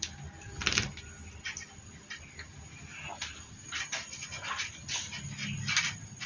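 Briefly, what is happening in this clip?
Several cats eating from a foil tray: frequent small clicks and smacks of chewing and feeding.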